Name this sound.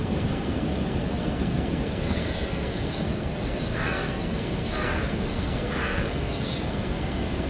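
crow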